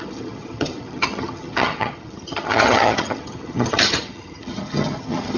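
Metal hand tools, spanners and an Allen key, clinking and knocking on a wooden workbench as they are picked up and cleared away. There are several separate knocks, the sharpest about one and a half seconds in, and a short scraping rustle about two and a half seconds in.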